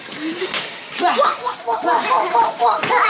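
Children's voices shouting and chattering, with two sharp smacks in the first second, the second one the louder.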